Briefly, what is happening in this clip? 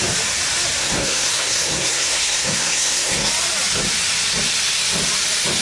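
A steam locomotive moving slowly past, venting steam with a loud, steady hiss from low at the front, around the cylinders.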